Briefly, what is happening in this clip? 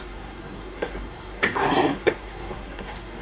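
Domestic electric sewing machine stitching slowly through polar fleece.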